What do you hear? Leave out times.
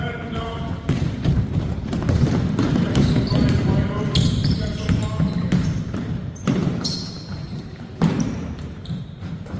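Basketball game on a hardwood gym court: a ball bouncing on the floor in repeated dribbles, sneakers squeaking in short high chirps, and voices calling out, all ringing in the hall.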